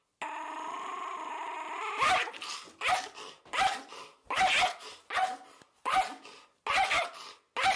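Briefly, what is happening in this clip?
Angry schnauzer growling steadily, breaking into a few loud snarling barks, growling again.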